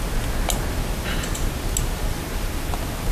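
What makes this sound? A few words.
computer mouse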